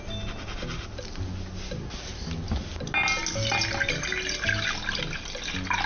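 Soy milk poured from a glass measuring cup into a stainless steel saucepan: a liquid pour that starts with a sharp splash about three seconds in and runs for about three seconds.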